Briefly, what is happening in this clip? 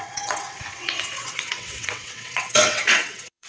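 Garlic cloves frying in hot oil in a steel kadai.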